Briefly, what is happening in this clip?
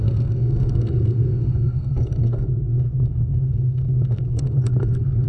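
Steady low rumble with scattered light clattering clicks, typical of a mountain bike ridden down a rough trail: wind on the microphone and the bike rattling.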